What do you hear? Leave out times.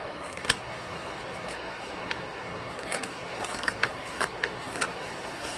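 Small hatchet blade shaving and slicing a dry pear-wood blank on a chopping block.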